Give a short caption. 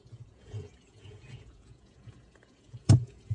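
Gloved hands handling a wooden beehive box: scattered clicks and light knocks.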